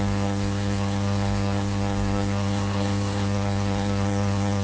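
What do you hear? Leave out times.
Steady electrical hum with hiss, low and unchanging, with no other sound standing out.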